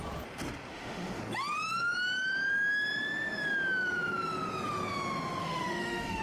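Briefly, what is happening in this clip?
UK fire engine sirens on an emergency response.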